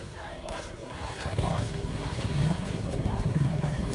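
Several people talking over one another, and from about one and a half seconds in, a motor vehicle engine comes in and runs steadily underneath the voices.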